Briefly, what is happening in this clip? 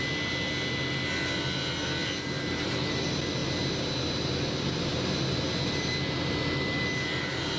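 Table saw running and cutting wood, with a dust collector pulling air and sawdust through an overhead hose, a steady machine noise with a constant whine.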